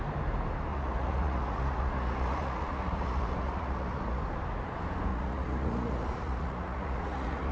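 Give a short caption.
Steady low rumble and hiss of vehicles in the open air, with no distinct engine note and no sharp events. The GMC Hummer EV rolling slowly forward is electric.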